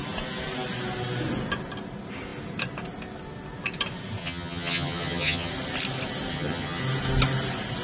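Hand ratchet turning a bolt on the front differential's input cover: a string of sharp, irregular metal clicks over a steady background hum.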